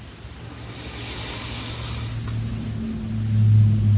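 A faint deep breath drawn in through the nose about a second in, then a low steady hum that slowly grows louder.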